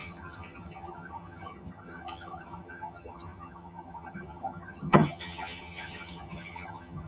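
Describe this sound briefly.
Water splashing and trickling over a low, steady hum.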